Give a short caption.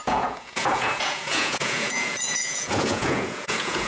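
Kitchen clatter of making tea: a stainless-steel kettle, a ceramic tea canister and a mug clinking as they are handled.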